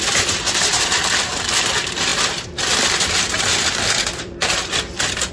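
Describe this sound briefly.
Aluminum foil crinkling and crackling as hands press and crimp it down around the rim of a cooking pot.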